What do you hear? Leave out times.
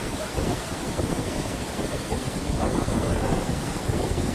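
Waterfall pouring down a rock face and over boulders, a loud steady rush of water, with wind buffeting the microphone.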